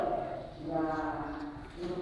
大鳥247, Daniao, Dawu Township - Morning in the tribe
Morning in the tribe, Tribal Message Broadcast, birds sound, traffic sound